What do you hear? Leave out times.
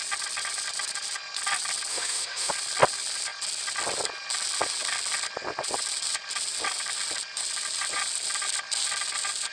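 Arc welding on the cracked sump.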